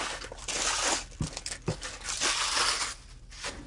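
Cardboard and wrapping of a sealed box of trading cards being torn open and crinkled: a dense rustling for about three seconds, with a couple of light knocks in the middle.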